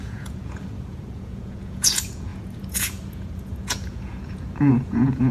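Wet mouth sounds of eating smoked turkey tail with the fingers: three sharp lip smacks or sucks about a second apart, then a short low hum of 'mm-mm' in a few pulses.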